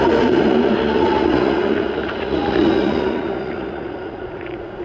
Sound effects > Vehicles
Tram00051888TramPassingSpeedingDown
Tram passing by decreasing speed before its stop. Recorded during the winter in an urban environment. Recorded at Tampere, Hervanta. The recording was done using the Rode VideoMic.
city, vehicle